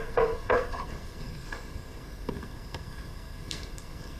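Wooden spoon knocking against a skillet as thick pineapple filling is scooped into a pie crust: three sharp knocks in the first second, then quiet with a single faint tap near the end.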